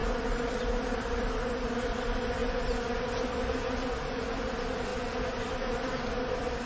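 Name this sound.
bee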